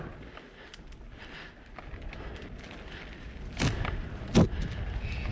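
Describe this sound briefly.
Mountain bike riding down a dirt trail: a heavy wind rumble on the camera microphone and tyre noise on dirt, broken by sharp knocks and clatters of the bike going over bumps.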